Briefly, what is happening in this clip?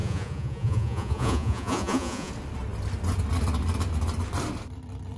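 Drag-race V8, a stroked 409-cubic-inch Ford 351 Cleveland in a 1969 Mercury Cougar, revving hard in rising and falling bursts. Later it is held at steady revs on the starting line.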